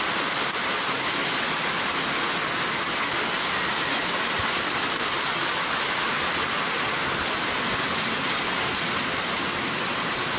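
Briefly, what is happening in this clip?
Steady rain falling, an even hiss of many drops that holds at the same level throughout.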